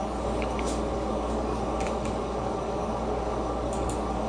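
Steady low room hum with a few faint, short clicks scattered through it, about six in all.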